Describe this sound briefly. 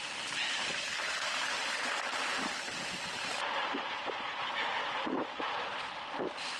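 Mountain bike tyres rolling fast over gravel, with rushing wind on the camera's microphone, as the bike coasts downhill.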